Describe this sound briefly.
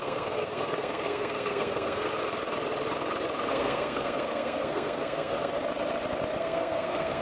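Rental go-kart engine running under load, heard from the driver's seat. Its pitch rises and falls as the throttle opens and closes through the corners.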